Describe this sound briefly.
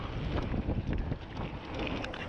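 Wind buffeting the microphone as a Nukeproof mountain bike rolls fast over dirt jumps, with tyre noise on loose dirt and frequent sharp knocks and rattles from the bike.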